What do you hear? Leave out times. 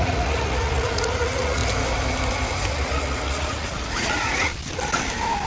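Hobbywing Fusion SE brushless motor of an Axial Capra 1/10 rock crawler whining at slow crawling speed as the truck climbs over rocks and roots, the whine rising and falling in pitch with the throttle. It grows slowly fainter as the truck climbs away.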